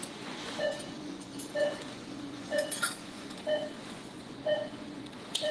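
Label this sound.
patient monitor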